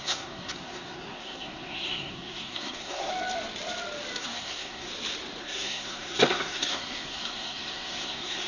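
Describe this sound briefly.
Dry, crackling rustle of dried wild sorrel braids being handled.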